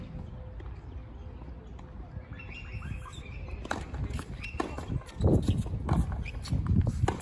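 Tennis rally on a hard court: sharp hits of racquet strings on the ball and ball bounces, several in a row from about halfway through, mixed with heavier thuds of players' feet on the court.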